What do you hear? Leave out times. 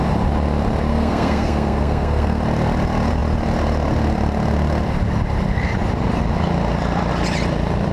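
Go-kart engine running steadily at speed, heard close up from a camera mounted on the kart.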